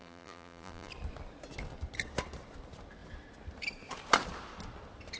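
Badminton rackets striking a shuttlecock in a fast doubles rally: a run of sharp cracks, the loudest about four seconds in, with short squeaks of shoes on the court mat.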